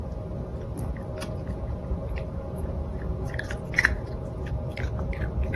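Chihuahua puppies eating dry kibble: faint, scattered crunches and clicks of chewing, with a sharper crunch about three and a half seconds in.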